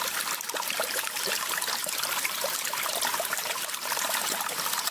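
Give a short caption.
A thin stream of water pouring from a clear plastic tube into a shallow plastic tub that already holds water: a steady trickle.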